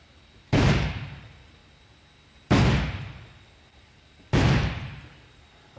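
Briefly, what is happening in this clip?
Sledgehammer striking an HDPE (high-density polyethylene) boat hull.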